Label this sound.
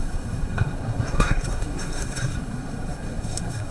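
boat propeller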